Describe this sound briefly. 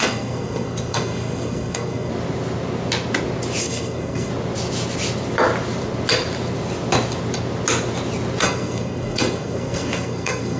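Wooden rolling pin rolling out dough on a stone countertop.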